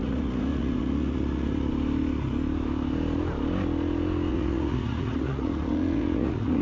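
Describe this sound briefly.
KTM EXC-F 350's single-cylinder four-stroke engine running hard under load, its pitch rising and falling continuously as the throttle is worked.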